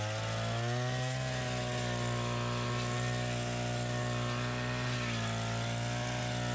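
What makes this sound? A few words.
brushcutter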